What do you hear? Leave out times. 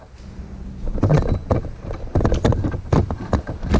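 PVC pipes and fittings being handled and fitted together: quick, uneven knocks and clatters, over a steady low hum.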